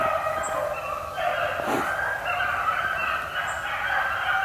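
A pack of beagles baying in full cry, several voices overlapping without a break: the hounds are running a rabbit.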